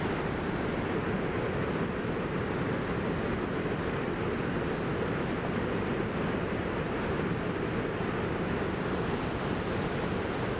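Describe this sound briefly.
Wide river waterfall pouring over a rock ledge: a steady, loud, continuous rush of falling water.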